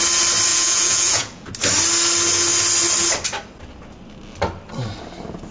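Cordless drill-driver running in two steady bursts of about a second and a half each, a short pause between them, as it backs out the screws holding a graphics card's bracket in a PC case. A few light clicks follow.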